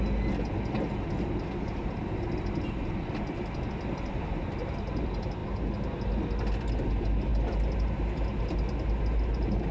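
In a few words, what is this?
car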